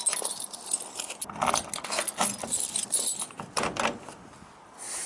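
A bunch of keys on a keyring jangling while a key is worked in the lock of a steel compartment door on an electric utility cart, with irregular metallic clicks and rattles from the key and lock.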